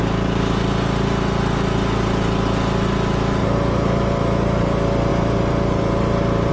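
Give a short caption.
Craftsman riding lawn mower's engine running steadily as the mower is driven.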